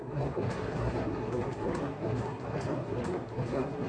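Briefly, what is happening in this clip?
LG front-loading washing machine running.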